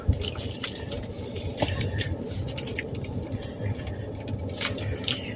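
Foil burrito wrappers crinkling while being held and bitten from, with scattered small clicks and rustles over a low steady hum.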